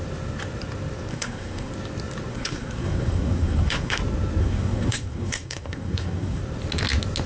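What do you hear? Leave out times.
Small metal parts of a gas-blowback airsoft MP5 clicking and clinking as they are handled and fitted by hand.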